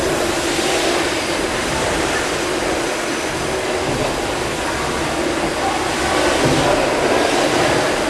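Gimson steam beam engines running in the engine hall: a steady mechanical din with steam hiss, swelling and easing slowly as the engines work through their strokes.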